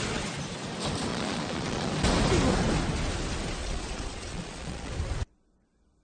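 Heavy rain pouring, with low rumbling and a louder surge about two seconds in; it cuts off abruptly near the end, leaving near silence.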